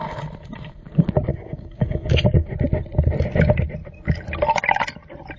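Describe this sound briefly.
Water gurgling and sloshing close to the microphone.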